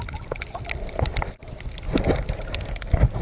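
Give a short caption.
Muffled water sound heard underwater: faint gurgling with scattered small knocks.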